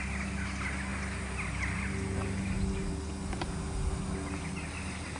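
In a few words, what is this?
birds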